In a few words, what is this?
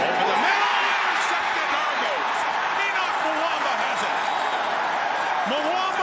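crowd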